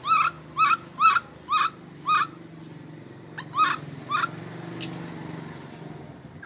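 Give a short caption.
Baby monkey crying.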